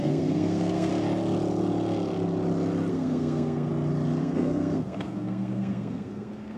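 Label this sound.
speedboat engine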